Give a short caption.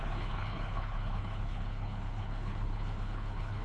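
2003 Seagrave fire engine's diesel engine idling with a steady low drone.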